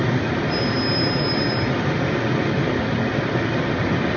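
CNC plasma cutting and drilling machine running with a steady, even mechanical noise, and a thin high whine for about a second near the start.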